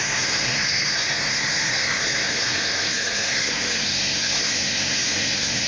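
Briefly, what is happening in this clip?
Optical fibre cable extrusion line running: a loud, steady machine din dominated by a strong hiss, with several faint steady whining tones beneath it.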